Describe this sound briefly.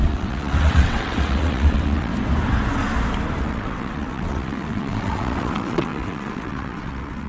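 Road traffic going by.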